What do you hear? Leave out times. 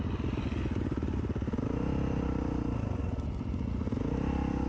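Dirt bike engine running under way, heard from the rider's own bike.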